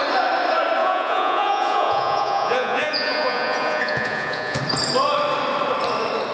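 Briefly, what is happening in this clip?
A futsal ball being kicked and bouncing on a hard sports-hall floor, with sharp echoing thuds among players' shouted calls that run on throughout.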